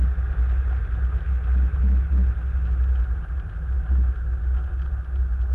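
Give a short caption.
A car driving, with a steady low rumble of engine and road noise picked up by a dash cam inside the cabin, and a few irregular low thuds along the way.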